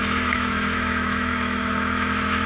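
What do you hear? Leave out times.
ATV engine running at a steady riding speed, with a few short sharp knocks as the machine rattles over the trail.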